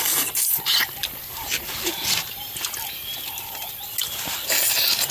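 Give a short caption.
Scattered small clicks and wet smacks of people eating stiff porridge by hand: fingers pinching it from a pot and dipping it into bowls of broth, an irregular run of soft ticks.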